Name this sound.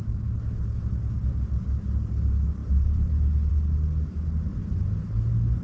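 car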